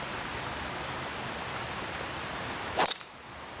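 A golf driver striking a ball off the tee: one sharp crack about three seconds in, over a steady background hiss.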